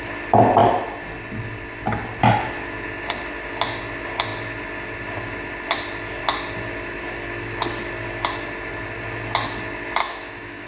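Kitchen scissors snipping sun-dried tomatoes over soft dough: short sharp clicks, mostly in pairs, every second or two. A few louder knocks come about half a second in.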